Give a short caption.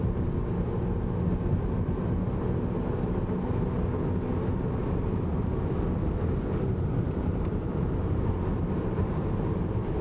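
BMW M3 running flat out at high speed.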